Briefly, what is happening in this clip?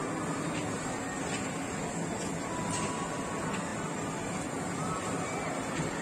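Steady, loud din of an indoor amusement-park ride hall while a kiddie train ride runs on its track, with a few faint clicks.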